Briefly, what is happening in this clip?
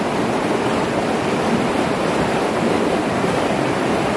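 White-water rapids of a rocky stream rushing, a steady noise of water over stones.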